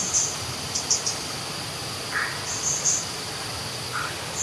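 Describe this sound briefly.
Insects in forest undergrowth: a steady high-pitched drone.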